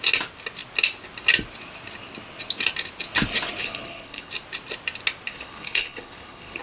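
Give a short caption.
Small irregular metallic clicks and scrapes of a steel lock pick working the pins of a six-pin lock cylinder under tension from a tension wrench, with a handful of sharper ticks among fainter ones.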